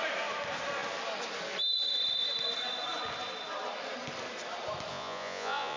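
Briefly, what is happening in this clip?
Basketball bouncing and dribbling on an indoor court floor during a pickup game, with repeated knocks of the ball and players' feet in a large hall.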